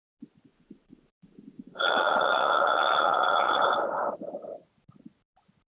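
A long, audible breath exhaled out through the mouth, starting about one and a half seconds in and lasting about two and a half seconds, with a few faint soft sounds before it. It is the exhale of a 'bunny breath' yoga breathing round: three short inhales through the nose, then an audible exhale out the mouth.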